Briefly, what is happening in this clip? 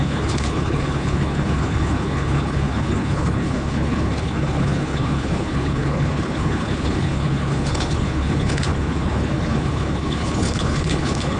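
Heavy vehicle engine idling steadily.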